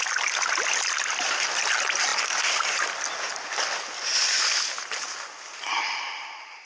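Shallow river water splashing at the bank, with small clicks and knocks of hands and a measuring board being handled in it. Near the end a short pitched sound plays, and then the sound cuts off suddenly.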